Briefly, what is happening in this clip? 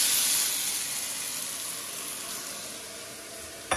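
Marinated chicken pieces poured into a hot stainless steel pan of sautéed garlic, onion and hotdog, sizzling as they hit the oil.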